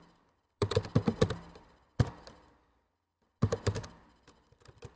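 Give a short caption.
Typing on a computer keyboard: quick runs of keystrokes in several short bursts.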